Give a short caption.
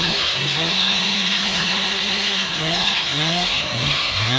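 Stihl MS 660 two-stroke chainsaw cutting through a trembesi log.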